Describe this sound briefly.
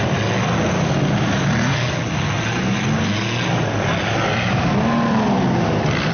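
Off-road 4x4 race vehicle engines revving hard.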